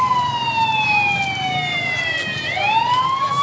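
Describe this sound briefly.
Siren wailing in slow cycles: its pitch sweeps up quickly.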